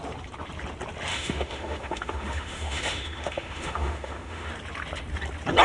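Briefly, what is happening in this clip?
Pigs feeding from a log trough, chewing and slurping chopped wet feed with a busy crackling of munching noises.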